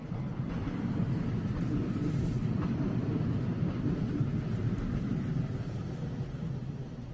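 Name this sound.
train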